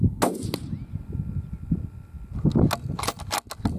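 A single rifle shot from a Savage varmint rifle about half a second in, with a short ringing tail; about three seconds in comes a quick run of sharp clicks.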